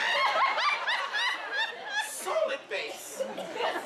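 Several people laughing, in short repeated bursts.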